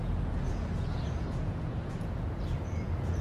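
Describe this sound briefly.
Outdoor ambience: a steady low rumble with footsteps on a paved path and scattered short bird calls.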